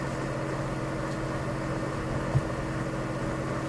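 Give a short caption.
A steady low machine hum.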